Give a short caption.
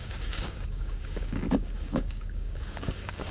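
Footsteps of a person walking outdoors, with scattered short clicks and knocks.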